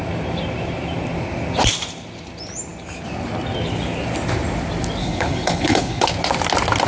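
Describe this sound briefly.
Golf driver striking a ball off the tee.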